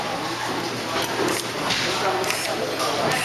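Busy workshop hall noise: background voices with a few light clicks of small parts being handled.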